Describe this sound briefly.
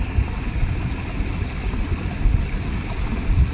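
Steady rush of falling, splashing water from a small cascade.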